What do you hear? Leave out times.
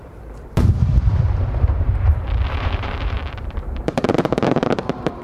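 Size-8 (No. 8) senrin-dama aerial firework shell.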